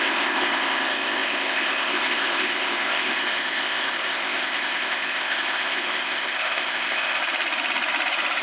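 Jainson Jupiter-400 battery-powered hydraulic crimping tool running its motor and pump steadily for nearly ten seconds with a high, even whine, pressing a 300 sq mm aluminium terminal. The run cuts off suddenly near the end and a short beep follows as the crimp finishes.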